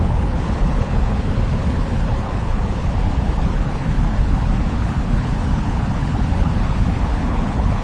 Eisackufer, Trienter Straße nach, Ponte Loreto, Bolzano BZ - 25.10.19 - Giardino delle religioni
Voci nel giardino delle Religioni, vicino al fiume Isarco
Registrato da Kosara Keskinova